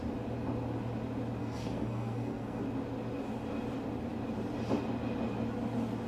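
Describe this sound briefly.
Odakyu 3000 series electric train with Mitsubishi IGBT VVVF control and fully enclosed MB-5123 traction motors, running between stations. A steady low rumble with a constant mid-pitched tone, and a few faint ticks now and then.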